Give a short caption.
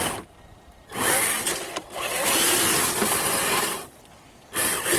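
Traxxas TRX-4 RC crawler's electric motor and geared drivetrain whining in low gear on a 3S LiPo battery, in long bursts of throttle with brief stops, its tyres churning through soft, slushy snow.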